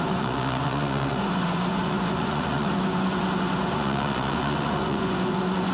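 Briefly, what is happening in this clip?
Turbine engine of an unlimited hydroplane running at racing speed, heard onboard: a steady, loud drone with a thin high whine on top.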